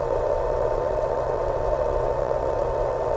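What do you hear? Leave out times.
Steady radio static with a constant tone, from the audio channel of an analog 1.3 GHz FPV video link.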